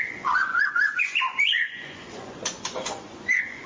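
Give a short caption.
White-rumped shama singing loudly: a long run of short, varied whistled phrases and chattering notes with brief pauses between them.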